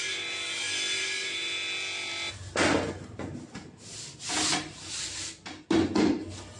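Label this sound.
table saw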